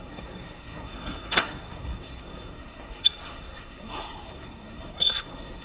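Low murmur of a large hall with three sharp clicks, the loudest about halfway through; the second and third come with a short high beep, like cameras beeping to focus and clicking their shutters.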